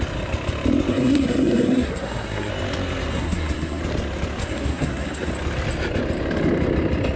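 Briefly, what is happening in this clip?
Beta 300RR two-stroke dirt bike engine running under way.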